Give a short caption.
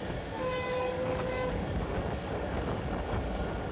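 Passenger train running at speed, heard from an open coach doorway: a steady rumble and rattle of wheels on the rails.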